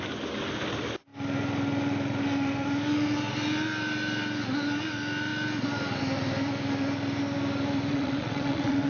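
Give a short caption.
Drum concrete mixer running and churning concrete, its engine and the turning drum making a dense, steady noise.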